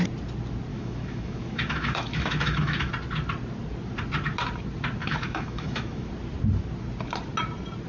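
A metal spoon clicks and scrapes in a ceramic bowl over a steady low hum, which stops after about a second. Then comes a series of scattered spoon clinks and taps on ceramic bowls, a few sharp and briefly ringing, with a soft thump near the end as a bowl is set down.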